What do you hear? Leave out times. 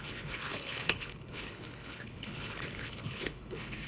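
Chicken salad in mayonnaise and sour cream being stirred in a glass bowl.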